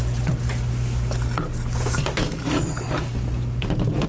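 Handling noise from a Browning Automatic Rifle being turned over and set down on a table: a few scattered knocks and clicks of metal and wood, over a steady low hum.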